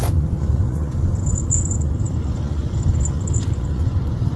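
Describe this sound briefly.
Wind buffeting the microphone outdoors: a steady low rumble.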